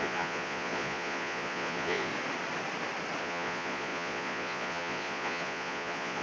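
Steady rain falling, a continuous even hiss, with a brief snatch of voice right at the start.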